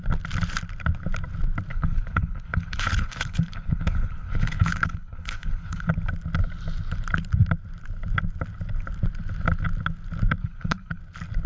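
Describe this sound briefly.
A drift trike running fast over snow, heard on a GoPro with steady low wind rumble on the microphone and frequent rattles and knocks throughout.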